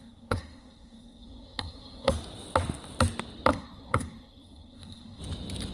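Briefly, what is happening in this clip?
Gerber Bear Grylls Ultimate fixed-blade survival knife chopping into a wooden log.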